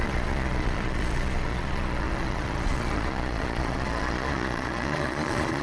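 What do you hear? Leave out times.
Heavy tractor-trailer trucks running past with engine rumble and road noise.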